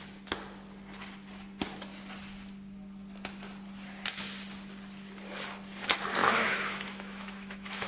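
Cardboard shipping box being unsealed and handled: scattered clicks and scrapes of fingers on the packing tape and cardboard, with a louder scraping rustle about two-thirds of the way in. A steady low hum runs underneath.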